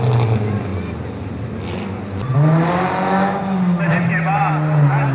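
A four-cylinder Pure 4 race car's engine comes up about two and a half seconds in, rising in pitch and then running steadily, with people talking over it.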